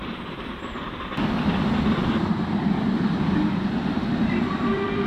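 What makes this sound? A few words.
steam whistle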